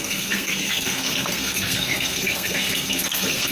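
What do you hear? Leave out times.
A steel pot of dried peas boiling hard on a gas burner.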